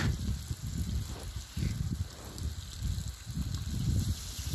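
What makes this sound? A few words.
garden hose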